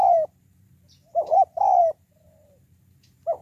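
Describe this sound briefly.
Spotted doves cooing.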